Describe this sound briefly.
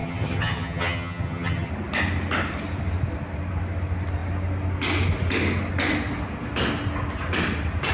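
Footsteps on stone paving.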